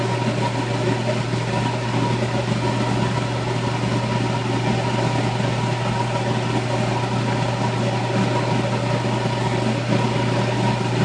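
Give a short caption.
Steady low machine hum with a few constant tones above it, unchanging throughout.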